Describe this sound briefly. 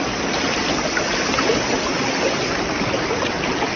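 River water flowing steadily, a constant even rush.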